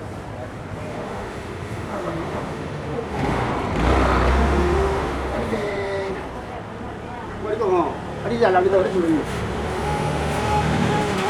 Siwei St., Yonghe Dist., New Taipei City - In the market
In the market, Sony ECM-MS907, Sony Hi-MD MZ-RH1